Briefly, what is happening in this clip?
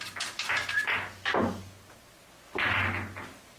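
Pool balls clicking and knocking as they are handled and set out on the table.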